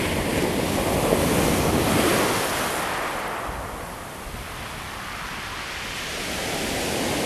大鳥村, Dawu Township - In the beach
Sound of the waves, In the beach, The weather is very hot
Zoom H2n MS +XY
5 September 2014, 16:37